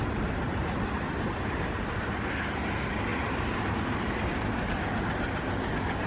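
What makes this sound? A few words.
diesel locomotive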